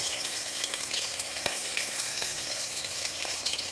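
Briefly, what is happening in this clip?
Cornflour-coated garfish fillets shallow-frying in hot olive oil in a stainless steel frying pan: a steady sizzle with small scattered crackles.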